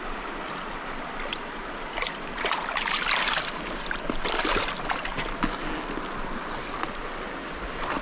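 Shallow stream water splashing and sloshing in irregular bursts, clustered in the middle and again near the end, over the steady flow of the stream.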